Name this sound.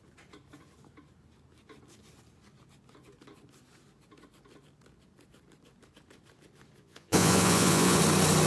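finishing machine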